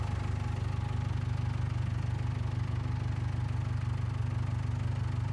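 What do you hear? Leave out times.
Case 580K backhoe loader's diesel engine running steadily at a low, even pitch.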